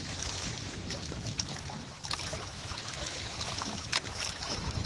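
Wind buffeting the microphone over sea water lapping against a small wooden outrigger boat, with a few light knocks, the sharpest about four seconds in.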